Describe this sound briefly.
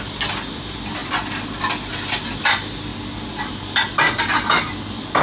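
Wooden spoon knocking and scraping against the sides of a large stainless steel stockpot while stirring a thick curry sauce, in irregular clicks and knocks. A faint steady hum lies underneath.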